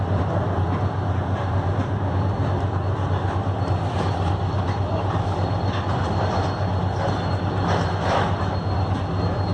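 Steady machine drone with a strong low hum, with a few faint clicks over it and a brief louder noise about seven and a half seconds in.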